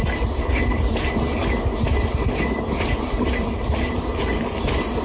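Insects chirping in an even pulse of about two or three chirps a second over a faint steady high whine, with irregular low thuds of footsteps on a muddy dirt road.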